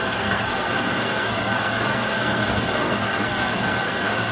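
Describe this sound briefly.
Milling machine spindle running steadily, a steady whine over a hiss, while cutting a quarter-inch hole in a bronze crank web.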